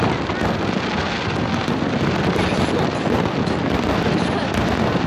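Large aerial fireworks display, shells bursting in quick succession into a dense, continuous crackle with no pauses.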